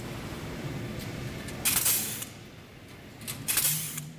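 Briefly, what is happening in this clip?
Pneumatic blind-rivet gun setting rivets through a roof ventilator's steel ring and bracket.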